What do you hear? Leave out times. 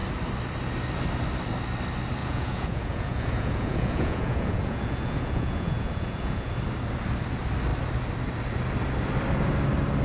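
A motor scooter's engine running under way with steady wind noise on the microphone.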